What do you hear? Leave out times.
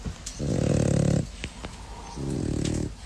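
French bulldog snoring in a steady rhythm.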